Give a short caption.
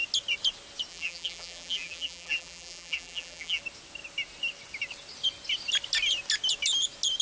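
Fieldfare nestlings begging: dense, rapid, high-pitched chirping in bouts.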